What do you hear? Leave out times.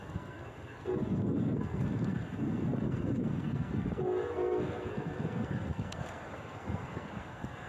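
Amtrak Pacific Surfliner passenger train approaching cab car first and sounding its horn.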